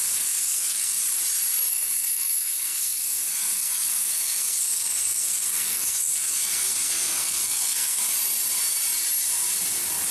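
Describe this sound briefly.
Freight train tank cars rolling past close by: a steady rush of steel wheels on rail, with thin high-pitched wheel squeal coming and going over it.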